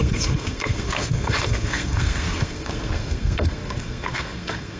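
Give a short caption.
Sharp clicks now and then as tarp poles are clicked into place to set their length, over patches of low rumbling.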